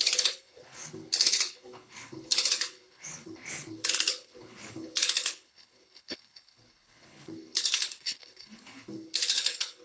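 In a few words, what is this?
ratchet wrench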